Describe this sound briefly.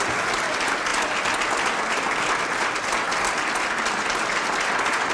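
An audience applauding, many hands clapping in a dense, steady stream. The applause keeps going throughout.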